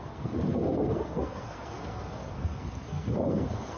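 Wind buffeting the on-board microphone in two gusts, about a second in and again near the end, as the Slingshot reverse-bungee capsule swings and bounces on its cords.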